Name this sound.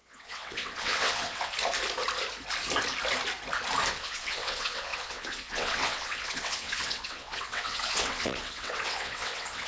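water splash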